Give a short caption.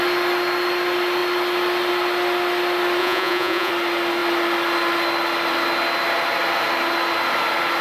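Table-mounted router with a 1/4-inch roundover bit spinning up to speed and running with a steady whine while the edges of an end-grain cutting board are rounded over.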